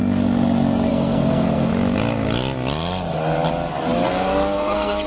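ATV engine running under way. Its pitch dips and rises about two seconds in, then climbs steadily as the quad speeds up near the end.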